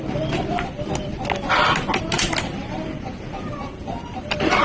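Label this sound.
air rifle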